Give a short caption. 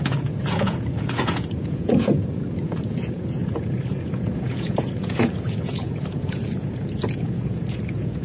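Steady low wash of water around a small outrigger fishing boat, with scattered clicks and a few sharp knocks in the boat as fishing line and catch are handled.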